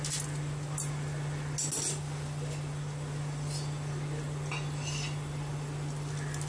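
Metal kitchen tongs clinking against a foil cup and the steel pot as a lump of charcoal is set on the curry for smoking: a few short sharp clinks, the loudest cluster about two seconds in, over a steady low hum.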